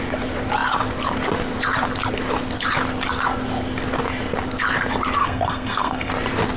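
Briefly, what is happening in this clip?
Close-up crunching and chewing of powdery crushed ice, with a metal spoon scooping and scraping through the ice in a plastic blender cup. The crunching is an irregular stream of crackles with a few sharper clicks standing out, over a faint steady hum.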